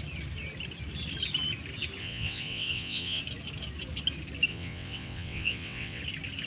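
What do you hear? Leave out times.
Field ambience of small birds chirping and twittering over a steady high insect drone, with a low rumble underneath.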